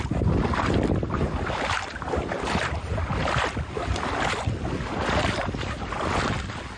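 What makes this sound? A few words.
footsteps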